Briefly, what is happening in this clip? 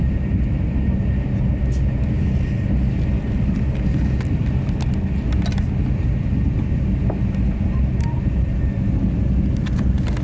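Steady rumble of a Thalys high-speed TGV heard from inside the passenger car while running at speed, with a faint high whine and scattered light ticks over the low, even roar of wheels and air.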